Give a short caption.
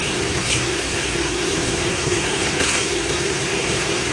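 Budgerigars giving short, scattered chirps and squawks over a steady low hum.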